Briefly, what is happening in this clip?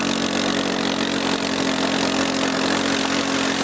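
Arctic Cat 250 ATV engine running steadily while towing two snowboarders on ropes, its pitch shifting slightly now and then.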